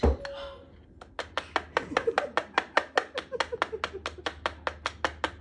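A white-bellied caique tapping rapidly on a cardboard box, sharp even taps about six a second that begin about a second in and keep going. A short squawk comes right at the start.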